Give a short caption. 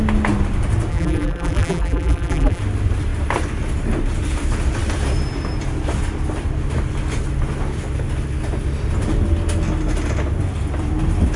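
A moving bus heard from inside: the engine drones steadily.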